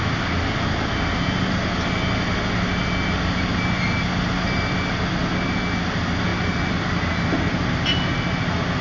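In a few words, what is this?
reversing alarm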